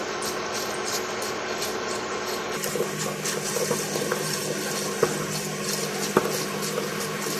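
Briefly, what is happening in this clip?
Liquid in an open can of tuna heating on an electric ceramic hob, starting to simmer.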